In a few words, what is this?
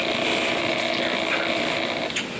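skin rubbing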